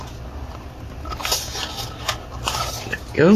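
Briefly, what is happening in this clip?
Cardboard box being pried open with a flat tool: scattered small scrapes and clicks.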